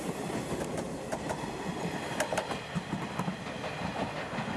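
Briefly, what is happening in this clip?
A JR West 381 series six-car electric limited express train running through a station without stopping.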